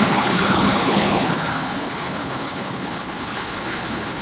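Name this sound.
garbage truck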